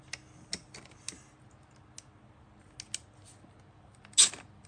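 Cordless drill with a Torx T45 bit on a gearbox bolt: a few faint clicks over a low steady hum, then near the end two short bursts as the drill is triggered to start backing the bolt out.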